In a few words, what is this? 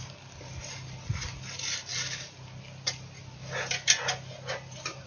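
beehive frames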